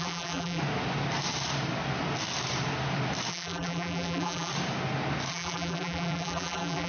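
Arc welding on a steel railing: the arc's steady crackling sizzle, swelling into brighter hissing surges about once a second, over a steady low hum.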